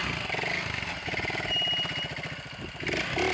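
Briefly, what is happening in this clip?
Small street motorcycle engine revving up and down as the bike is held in wheelies, the pitch rising and falling with the throttle.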